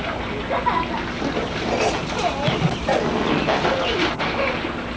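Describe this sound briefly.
Young children's voices, chattering and squealing.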